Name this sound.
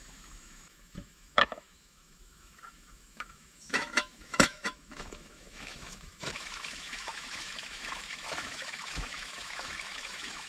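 stream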